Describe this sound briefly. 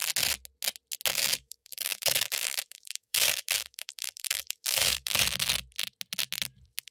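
Hook-and-loop fastener (Velcro) tape being peeled apart by hand, the fuzzy loop strip ripped off the rough hook strip in many short crunchy rips with brief pauses between them.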